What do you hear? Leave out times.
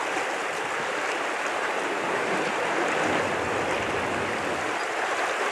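Rushing floodwater.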